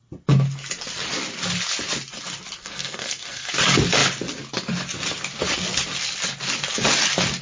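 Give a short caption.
Crumpled white paper wrapping crinkling and tearing as an action figure is unwrapped by hand. A few light clicks come first.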